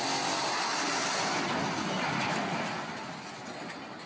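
A large steel rail-mounted gantry crane makes a continuous rumbling, rattling metal noise as its frame tips over. The noise is loud for about two seconds, then fades away.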